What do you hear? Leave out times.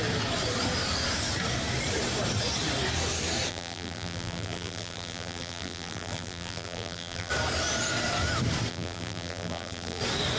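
Electric RC racing buggies running laps on an indoor track, with a few sharp knocks over a steady low hum and background chatter.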